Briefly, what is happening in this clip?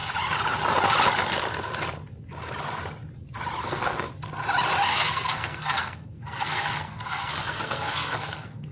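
Revolt RC stunt car's small electric drive motors and gearboxes whirring in stop-start spurts as it is driven, with its wheels scraping over stone paving.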